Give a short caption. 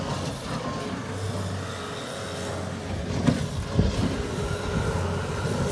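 Caterpillar 236B skid-steer loader's diesel engine running as the machine drives and works across gravel, with scattered knocks and rattles.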